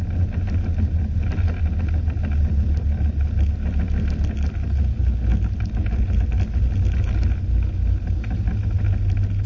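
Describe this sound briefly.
Snowmobile engine running under way across snow, a loud steady drone.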